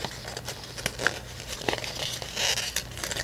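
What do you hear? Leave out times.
Paper sticker sheets being handled and stickers peeled from their backing.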